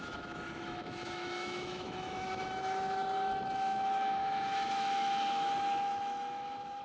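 A de Havilland Vampire's Goblin turbojet running on the ground: a jet whine over a rushing noise, its tones climbing slowly in pitch as the engine spools up. It grows louder through the middle and eases near the end.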